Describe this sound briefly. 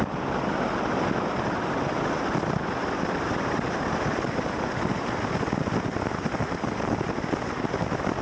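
Steady wind rush on the microphone mixed with the road and engine noise of a vehicle driving at speed.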